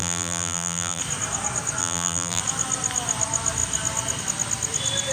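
A cricket chirping in a fast, even, high-pitched pulse, over a low rumble and faint distant voices.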